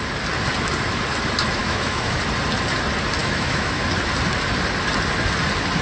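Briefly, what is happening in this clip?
Heavy rain pouring steadily.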